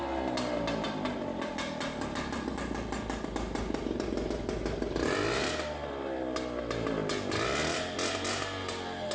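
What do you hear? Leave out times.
Freshly rebuilt Mobylette moped engine, a small single-cylinder two-stroke, running on its first runs.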